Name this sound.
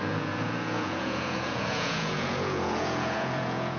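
race car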